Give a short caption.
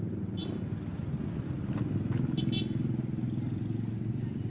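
A small motorcycle engine running steadily at low speed close to the microphone, an even low engine note with fast firing pulses.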